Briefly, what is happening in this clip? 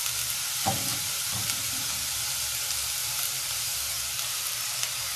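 Beet stems and freshly added beet leaves sizzling in butter in a frying pan.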